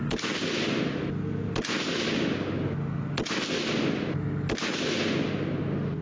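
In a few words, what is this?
rifle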